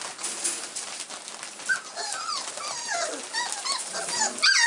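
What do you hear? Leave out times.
A pen full of month-old rough collie puppies yipping and whining over one another, many short high-pitched calls at once, in an excited state.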